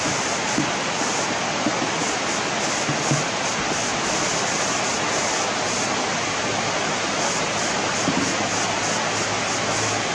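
Steady rush of flowing river water, with a few small knocks and splashes as a wet cast net is handled.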